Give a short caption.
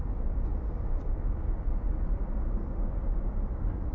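Distant jet airliner engines running on and over the runway, a steady rumble.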